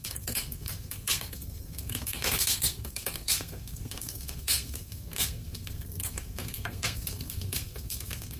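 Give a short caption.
Fire crackling: irregular sharp pops and snaps over a low steady rumble.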